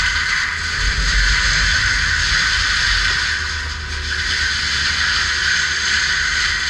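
Caterpillar 299D3 compact track loader working: its diesel engine and hydraulics give a steady deep rumble under a high, hissing whine, easing off briefly about halfway through.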